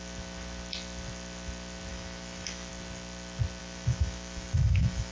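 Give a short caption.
Steady mains hum from the sound system with a few faint clicks.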